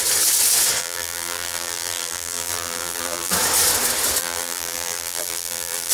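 Onion, garlic and ginger paste frying in oil in a pot, a steady sizzle, with a few brief scrapes as a spatula stirs it.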